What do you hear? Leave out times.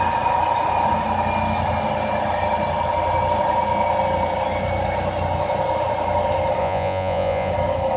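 Car tyres and Mustang chassis dynamometer rollers spinning down as the car coasts in neutral with the clutch held in, during a parasitic-loss coast-down test. A steady rolling hum and whine that slowly falls in pitch as the speed drops.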